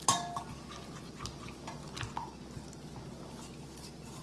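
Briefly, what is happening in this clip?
Spoon stirring in a small steel pot of melted glycerine soap as hibiscus powder is mixed in: faint scraping and light clicks.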